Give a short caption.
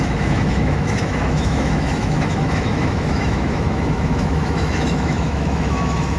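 Heavy diesel mining machinery running: a deep, steady engine rumble with continuous rattling and clatter.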